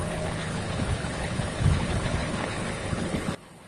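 Car engine running close by, a steady noisy hum that cuts off suddenly near the end.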